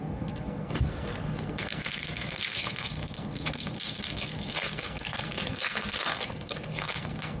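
Plastic wrapper of a baseball card pack being torn open and crinkled by hand. The dense crackling rustle starts about two seconds in and goes on for several seconds.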